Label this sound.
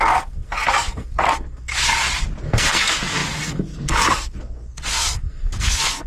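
trowel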